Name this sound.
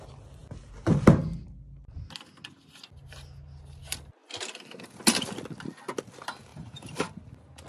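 handling noise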